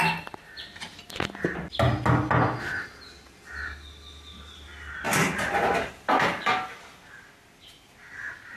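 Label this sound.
coconut cracking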